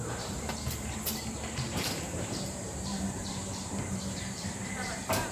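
Wind rumbling on the microphone, with a few light clicks as clothes hangers are hooked onto a drying rack.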